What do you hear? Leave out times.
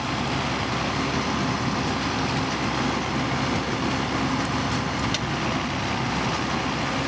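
John Deere tractor engine running steadily under load as it pulls a working Grimme 150-60 harvester lifting beetroot, the harvester's machinery running with it. Growing slightly louder as the rig draws closer.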